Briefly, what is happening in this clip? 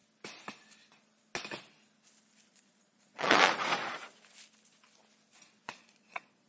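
Concrete cinder blocks being set down and shifted on top of other blocks.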